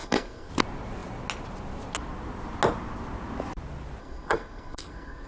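A string of about eight sharp knocks and clacks, unevenly spaced, as thrown soda containers strike and land during trick shots. The sound cuts off abruptly at the very end.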